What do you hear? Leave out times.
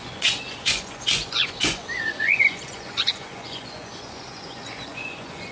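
Small birds chirping and singing in short gliding phrases throughout.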